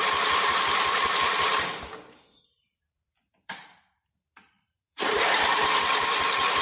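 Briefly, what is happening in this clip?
Electric starter cranking the Craftsman 12 hp lawn tractor engine on choke, turning it over steadily but without firing.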